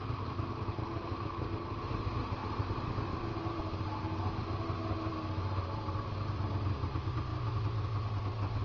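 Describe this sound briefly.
Snowmobile engine, a 2000 Polaris 800 RMK's two-stroke twin with an SLP aftermarket pipe, running steadily while the sled rides downhill.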